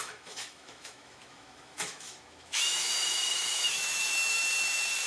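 A few light clicks and a knock as a drill socket is fitted onto the input-shaft nut of a Tuff Torq K46 hydrostatic transaxle. About two and a half seconds in, the cordless drill starts suddenly and spins the transaxle's input shaft with a steady whine, driving the wheels. The whine drops slightly in pitch about a second later, as the drill takes the load.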